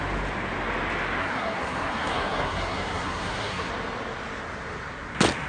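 Steady outdoor background noise, a low rumble and hiss, with one sharp click near the end.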